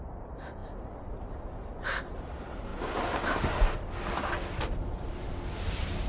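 A wounded man breathing heavily in ragged gasps, with a single dull thump near the middle.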